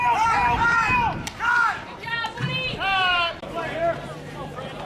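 Several players or spectators shouting and whooping in high, rising-and-falling voices for about four seconds, with one sharp click just before one and a half seconds in. After that a steady low hum remains.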